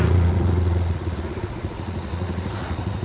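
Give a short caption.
Motorcycle engine running while riding along, with road noise.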